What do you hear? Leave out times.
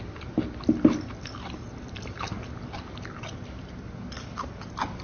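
A person chewing a mouthful of food.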